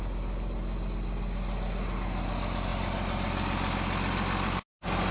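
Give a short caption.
John Deere 4640 tractor's six-cylinder diesel engine running steadily.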